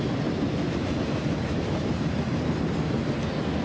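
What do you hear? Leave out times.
Freight cars of a BNSF manifest train rolling past, a steady loud rumble of steel wheels on rail with a clickety-clack over the rail joints.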